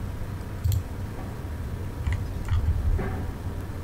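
Computer mouse clicking: a quick double click about a second in, then a few single clicks, over a low steady hum.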